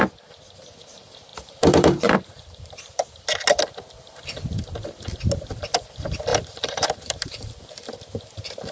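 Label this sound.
power drill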